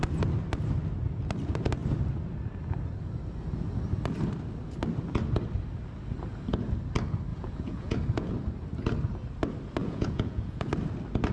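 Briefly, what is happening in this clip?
Fireworks display: a continuous barrage of shell bursts, dense crackling over deep bangs.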